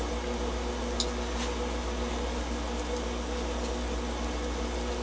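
Steady low machine hum in a workshop, with a few faint light clicks of a hand tap being turned back into a tapped hole in cast iron.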